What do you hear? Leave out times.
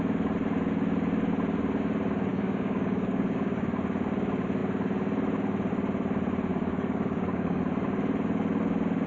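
Air compressor running steadily, with the air hiss of a gravity-feed spray gun spraying primer.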